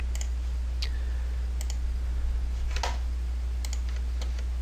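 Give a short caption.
Computer mouse clicking: a dozen or so faint, irregularly spaced clicks over a steady low electrical hum.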